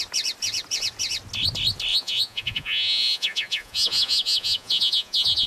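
White-banded mockingbird (Mimus triurus) singing: a fast, varied run of sharp, high repeated notes, with a longer harsh buzzy note about two and a half seconds in.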